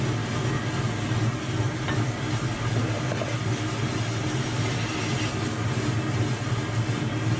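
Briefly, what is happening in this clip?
Motor-driven horizontal lapping wheel turning steadily with natural whetstone blocks riding on it for rough polishing: a continuous low hum with an even grinding rasp over it.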